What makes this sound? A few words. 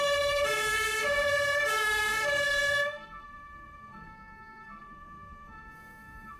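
siren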